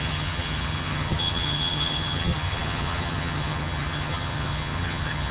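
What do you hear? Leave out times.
A car driving on a wet road, heard from inside the cabin: steady engine and road rumble with a hiss of tyres.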